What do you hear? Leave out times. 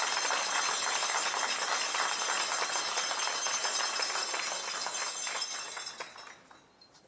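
A room full of people applauding: a long, steady round of clapping.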